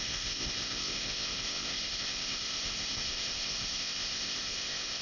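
Steady rushing of white water pouring over a drop in an artificial white-water channel, a continuous hiss-like roar from the churning foam.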